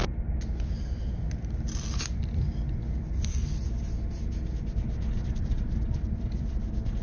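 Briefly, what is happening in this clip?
A steady low rumble under scattered scraping and scratchy clicks.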